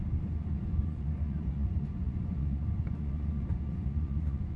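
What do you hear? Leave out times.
Boeing 777-300ER cabin noise while taxiing, heard from a window seat over the wing: a steady low rumble with a steady whine from the GE90 engines at taxi power.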